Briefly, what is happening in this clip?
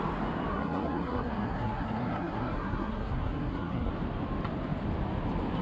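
Steady rumble of vehicles going by, with a few faint short tones above it.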